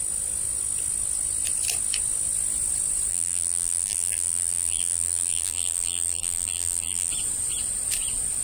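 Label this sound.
insects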